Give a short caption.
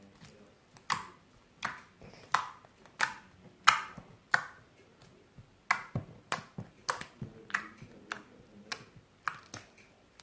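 Clear glitter slime squeezed and poked by fingers, giving a run of sharp, sticky clicks and pops.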